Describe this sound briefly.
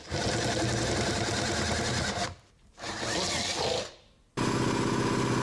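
Cordless drill-driver running in bursts against a plastic roof spoiler.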